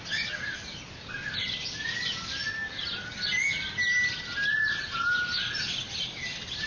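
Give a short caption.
Small songbirds chirping and singing.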